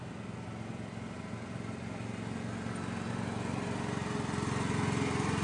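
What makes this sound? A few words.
ATV engine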